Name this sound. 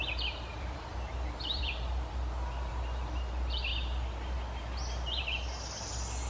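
bird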